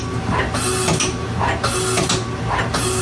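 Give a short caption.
Tool turret of a 2007 Mazak Nexus QTN 250MSY CNC lathe indexing station after station.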